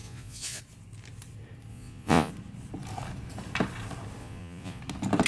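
Light clicks and knocks of objects handled on a tabletop as an aerosol can of carburetor solvent with a plastic hose is picked up: a few small clicks at first, a sharper knock a little over two seconds in, another near four seconds, and a quick run of clicks near the end.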